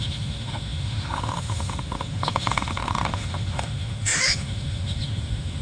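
Wire fan guard clicking and rattling as it is handled, for a couple of seconds. About four seconds in comes a short, loud, warbling bird call, the loudest sound here.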